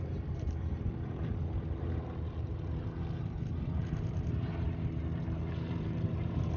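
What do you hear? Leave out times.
Single-engine piston propeller aircraft flying a display.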